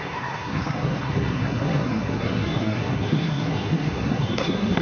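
Steady low rumbling background noise, with a few sharp metallic clinks of a metal spatula against a wok near the start and near the end.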